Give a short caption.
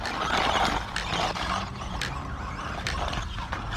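Electric 1:16 scale RC monster truck driving, its motor and drivetrain rising and falling in repeated throttle surges as its tyres run over dirt and pavement.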